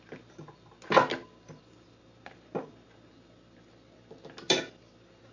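Sharp clicks and knocks of hands and tools on the plastic blender base and small metal parts as the motor wires are disconnected. Three louder knocks stand out, about a second and a half apart, the strongest near the start and near the end.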